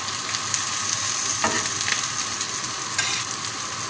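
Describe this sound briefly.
Chopped onions, green chillies and white cumin seeds sizzling in ghee on a tawa, stirred with a metal spatula that gives scattered scrapes and taps against the pan over the steady frying hiss.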